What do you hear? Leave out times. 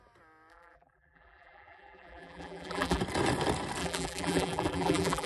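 Refrigerator door dispenser: the ice motor hums while a few ice cubes clatter into a plastic cup.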